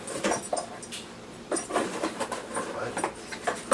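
A dog makes short, irregular sounds while searching among cardboard boxes on a carpeted floor, with a sharp knock near the end as the loudest moment.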